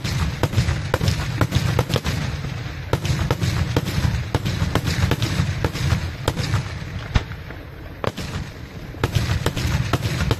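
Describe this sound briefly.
Daytime aerial fireworks display: rapid volleys of shells bursting as a dense stream of bangs and cracks over a continuous low rumble.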